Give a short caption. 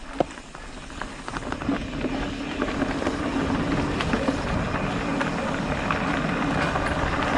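Mountain bike riding along a leaf-covered dirt singletrack.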